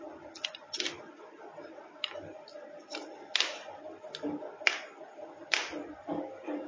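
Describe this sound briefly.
Close mouth sounds of eating snail curry by hand: about six sharp sucking slurps as snails are sucked from their shells, with chewing and small clicks between them.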